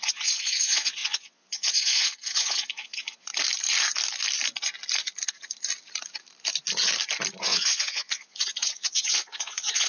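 Foil wrapper of a trading card pack being torn open and crinkled by hand: dense crackling in bursts, with two short pauses.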